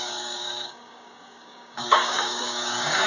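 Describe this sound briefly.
Corded electric drill's motor whining as its speed is stepped by a reed-relay resistor speed controller.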